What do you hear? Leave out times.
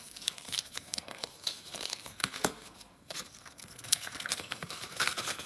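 Paper banknotes and a cash envelope being handled.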